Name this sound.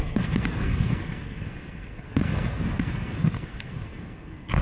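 fireworks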